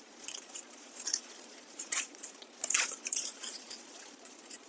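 A bundle of dry raffia and jute strands being gathered and worked in the hands: faint, irregular crackling rustles, a little louder about two and three seconds in.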